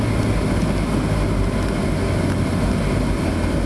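Steady rumble inside the cabin of a Boeing 707 rolling out on the runway after landing, with its spoilers up: the Pratt & Whitney JT3D turbofans and the wheels on the runway, over a steady low hum.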